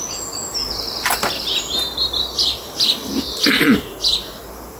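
Small garden birds singing, with overlapping chirps and short high trills. There is a sharp click a little over a second in, and a brief louder, lower sound, the loudest thing here, about three-quarters of the way through.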